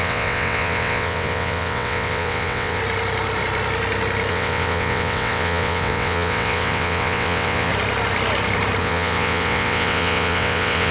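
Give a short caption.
Massey Ferguson 9500 tractor's diesel engine running steadily at a constant speed while the tractor pulls a plough through the field.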